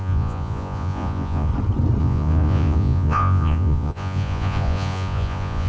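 Steady low wind rumble on the microphone, with one brief whine from a stranded dog about three seconds in.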